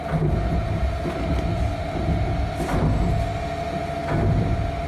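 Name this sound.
cordless drill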